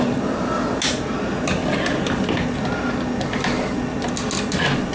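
Scattered light clicks and taps of a screwdriver and plastic wire connector against an ice maker's plastic housing as the wiring harness is pried out, with a sharper click about a second in.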